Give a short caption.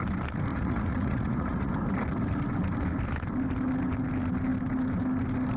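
A mountain bike rolling fast down a dirt road, heard from a bike-mounted action camera.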